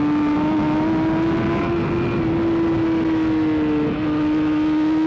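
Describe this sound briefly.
BMW S1000RR inline-four superbike engine running hard at high revs on a race lap.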